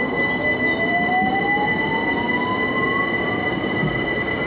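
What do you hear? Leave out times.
Southeastern Class 376 Electrostar electric train pulling away from the platform: its traction motors whine, rising steadily in pitch as it accelerates, over a steady high tone. Later comes a rhythmic clatter of the wheels over the rail joints as the coaches roll past.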